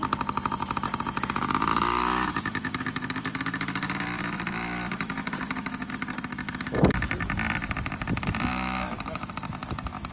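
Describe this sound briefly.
Yamaha PW50 mini bike's 49cc two-stroke single running under a rider, its pitch rising and falling several times as the throttle is opened and eased off.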